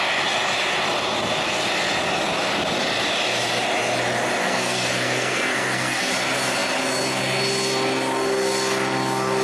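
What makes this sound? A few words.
jet engine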